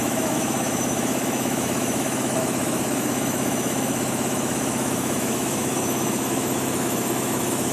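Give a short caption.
IFB Senator Aqua SX front-loading washing machine in its full spin, the drum turning at about 1000 RPM, giving a steady hum with several constant tones. The spin stays even, with no knocking from an unbalanced load.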